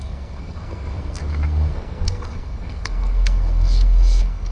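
Close-up eating sounds of a person slurping and chewing spicy instant noodles, with wet mouth smacks and clicks and a short hissing slurp about three and a half seconds in.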